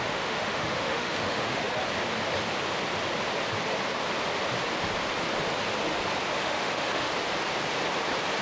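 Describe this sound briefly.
Steady rushing of river rapids flowing beneath the bridge.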